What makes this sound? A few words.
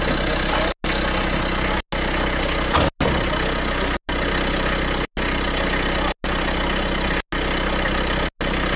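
engine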